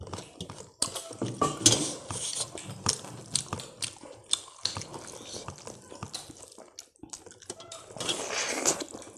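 Wet squelching and clicking of fingers mixing rice with lentil dal on a steel plate, with chewing and mouth noises.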